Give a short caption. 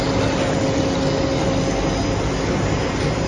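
Steady drone of a running extrusion production line, an even noise with a faint hum through it.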